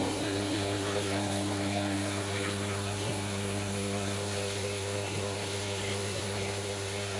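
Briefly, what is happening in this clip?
Propeller aircraft engines heard from inside the cabin.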